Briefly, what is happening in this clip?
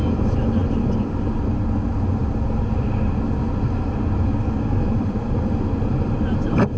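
Steady low rumble of a car's engine and tyres on a wet, slushy road, heard from inside the cabin.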